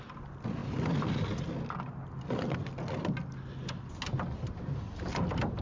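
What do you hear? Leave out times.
Scattered knocks, taps and clatter of gear and paddles being moved about inside a canoe, over a faint steady low hum.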